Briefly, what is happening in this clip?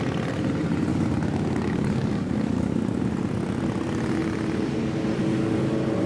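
Many motorcycle engines running as a long column of motorcycles passes in a steady stream, individual bikes rising and falling in pitch as they go by.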